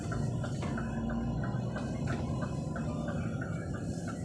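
Scania P360XT dump truck's diesel engine running steadily under way in fifth gear, a low drone heard from inside the cab, with a light clicking about three times a second over it.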